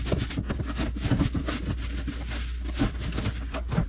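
Cloth rubbing and scrubbing the plastic tray of a Lazy Susan, a quick run of scratchy wiping strokes.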